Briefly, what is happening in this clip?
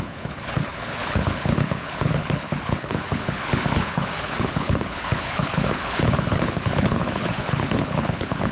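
A fireworks barrage: a dense, continuous string of bangs and crackling explosions with no pause, so thick that it runs together like heavy rain.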